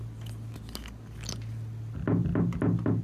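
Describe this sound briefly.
Hands handling small plastic items over a glass baking dish: scattered light clicks and taps.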